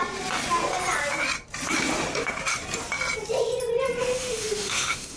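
Wooden spatula stirring dry roasted poha chivda in a large steel pot, mixing in the mustard-and-cumin tempering: a rustling scrape of flakes against the metal, with a few sharp clicks.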